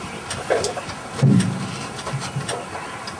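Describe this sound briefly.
Interior of a moving bus.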